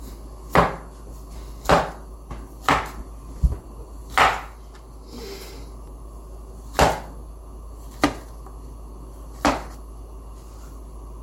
Sound effects > Objects / House appliances
FOODIngr-Samsung Galaxy Smartphone, CU Cutting Bananas Nicholas Judy TDC
Someone cutting bananas.
banana, cut, foley, Phone-recording